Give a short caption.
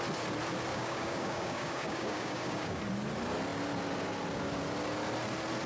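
Rock-crawling buggy's engine revving hard on a steep climb.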